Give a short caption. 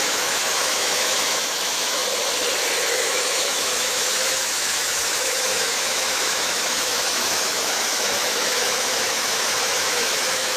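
Electric model train running past close by on its track: a steady motor hum with the rolling rumble of wheels on the rails and a hiss over it.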